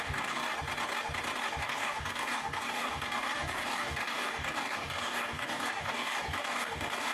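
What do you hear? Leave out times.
Nissan SR20DET four-cylinder engine cranking on its starter motor for a compression test, with fuel and ignition cut so it turns over without firing.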